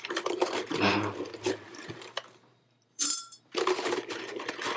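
Small white pebbles clicking and clattering as a hand scoops them from a jar and drops them into a glass terrarium jar. The clicks come in two spells with a short pause between, and one loud clatter against the glass, with a brief ring, falls in that pause.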